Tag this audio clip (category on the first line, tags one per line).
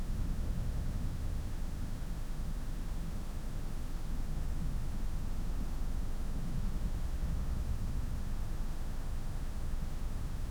Soundscapes > Nature
alice-holt-forest
artistic-intervention
data-to-sound
modified-soundscape
natural-soundscape
nature
raspberry-pi
soundscape
weather-data